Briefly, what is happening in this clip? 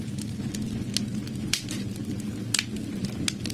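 Crackling.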